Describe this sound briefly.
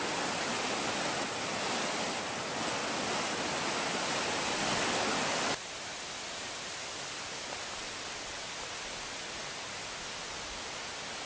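Shallow woodland stream rushing over rocks.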